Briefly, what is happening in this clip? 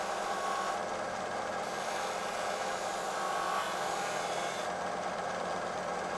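Hand-held angle grinder with a cutting disc spinning up and cutting through the thin steel blade of a weed slasher: a steady whine over the hiss of the cut.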